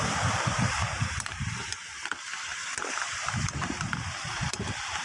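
A metal ladle scraping and tapping on a tray as chunks of raw squash are pushed off it and drop into a large aluminium cooking pot, giving scattered sharp clicks and soft low thuds. A steady hiss runs underneath.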